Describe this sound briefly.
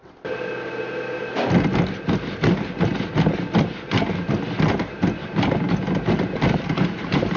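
Boston Dynamics Spot robot dog's motors and legs working close to the microphone as it walks.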